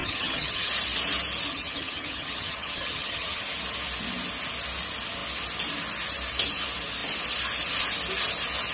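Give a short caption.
Onion paste frying in hot oil in a wok.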